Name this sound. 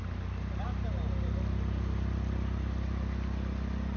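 boat engine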